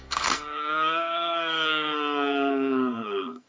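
Two sharp clicks, then a red deer stag roaring: one long, deep call that sinks in pitch just before it stops.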